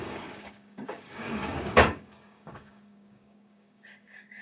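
Rummaging through a kitchen cupboard, then a door shut with a sharp knock about two seconds in. A few faint short high chirps follow near the end.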